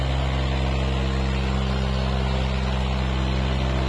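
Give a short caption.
Tractor diesel engine running hard under heavy load, its exhaust smoking black as it drags a weighted sled, holding one steady pitch.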